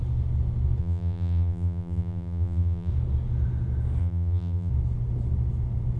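Steady low room hum, with faint squeaks and taps of a marker writing on a whiteboard about midway.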